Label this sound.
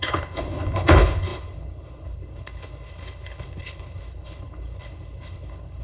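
knife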